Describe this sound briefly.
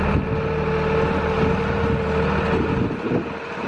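Manitou MC 40 rough-terrain forklift's diesel engine running.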